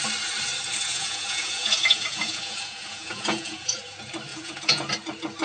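Hiss and slosh of syrup as hot fried jilapi are pushed into sugar syrup in an aluminium pot, strongest over the first two seconds or so. Then a run of light clicks and knocks from the spatula against the pot.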